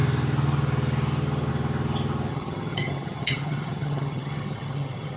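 Rasam boiling in a pan on the stove: a steady low hum that slowly fades, with a couple of light clicks about three seconds in.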